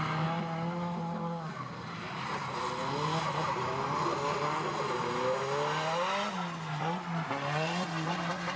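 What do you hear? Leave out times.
Nissan Silvia drift cars' engines revving hard and falling back again and again as they slide sideways through the corners, with tyre skid noise on a wet track.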